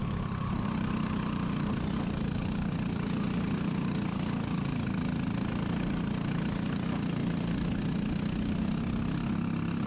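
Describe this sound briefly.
Briggs & Stratton LO206 single-cylinder four-stroke kart engine running at racing speed, heard from onboard the kart.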